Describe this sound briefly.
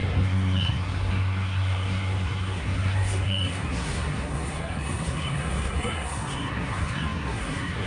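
Steady highway traffic noise.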